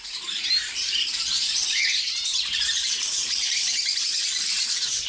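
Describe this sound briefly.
A crowd of caged budgerigars and canaries chirping and chattering all at once: a dense, continuous, noisy twittering with no pause.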